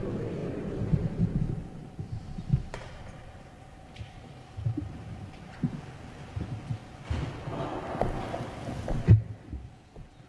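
Footsteps and shuffling of a small group walking through a church, with scattered knocks and a louder knock near the end.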